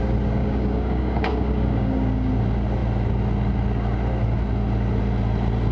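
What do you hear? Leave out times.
Kobelco crawler excavator's diesel engine running steadily under working load as it digs, its note shifting slightly up and down, with a few brief sharp clanks spread through.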